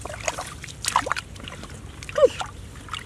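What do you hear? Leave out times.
Shallow muddy water splashing and sloshing inside a bamboo plunge-basket fish trap. About ten short splashes come at irregular intervals over a faint steady background.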